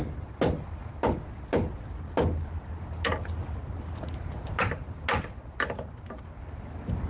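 Club hammer striking a wooden beam of a fairground ride's frame, knocking it up tight. About ten sharp knocks, mostly half a second apart, with a pause in the middle; the knocks stop about five and a half seconds in.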